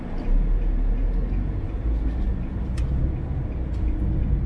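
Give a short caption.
Car driving along a road: steady low tyre-and-engine rumble, with a few faint clicks.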